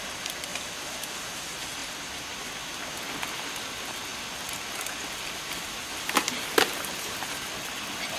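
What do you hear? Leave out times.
Mountain bikes riding past on a dirt trail: scattered short clicks and rattles of chains and frames over a steady hiss.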